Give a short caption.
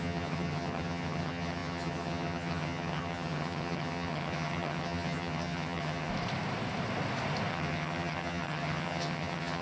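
Steady rain falling on a garden.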